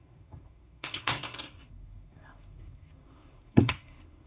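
Ceramic bowls and metal cutlery clattering together briefly about a second in, then a single sharp clink of a fork against a bowl near the end.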